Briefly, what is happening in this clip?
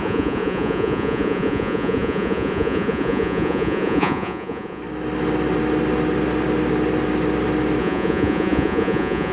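New Holland skid steer's diesel engine running steadily under load while its hydraulic 3-foot auger drills into gravelly soil.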